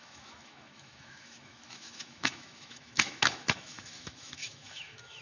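Four sharp clicks, three of them in quick succession in the middle, against a low background, followed near the end by a few faint short high falling chirps.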